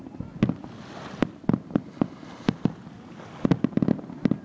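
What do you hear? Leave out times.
Fireworks heard from a distance: a long, irregular run of sharp bangs and crackles from bursting aerial shells.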